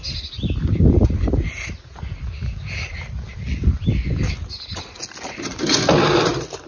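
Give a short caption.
A children's slide with a plastic chute and metal tube frame being lifted and carried.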